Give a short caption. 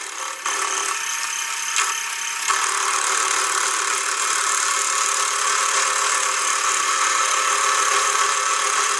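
Sieg X2.7L milling machine running a T-slot cutter through metal, cutting slots: the spindle runs steadily with the hiss and chatter of the cut.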